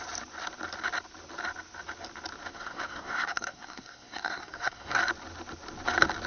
road marker made of rod and some cellophane bag...recorded with contact microphone